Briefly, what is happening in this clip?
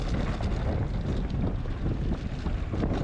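Wind buffeting the microphone while a mountain bike rolls over rough slickrock: a steady low rumble of wind and tyre noise, broken by frequent small clicks and rattles from the bike.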